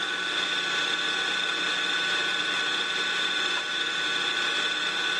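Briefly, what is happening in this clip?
PM-940 CNC mill running steadily, a constant machine whine with several high, unchanging tones.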